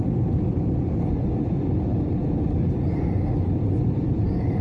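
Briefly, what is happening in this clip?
Jet airliner cabin noise from a window seat over the wing, in flight: a steady rumble of engines and rushing air with a constant droning hum.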